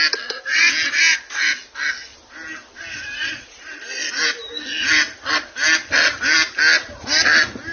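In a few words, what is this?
duck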